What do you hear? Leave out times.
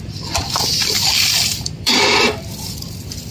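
Foam packing and plastic wrap rustling and scraping against a cardboard box as a fog machine is pulled out.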